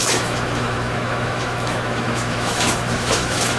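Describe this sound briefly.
Intermittent light rustling and small clicks of plastic packaging and parts being handled, over a steady low hum.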